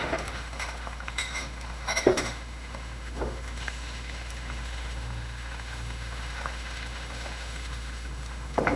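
Beaten egg frying in oil in a nonstick pan, a steady sizzle as the omelette sets, with a few short knocks near the start, about one and a half seconds in and near the end.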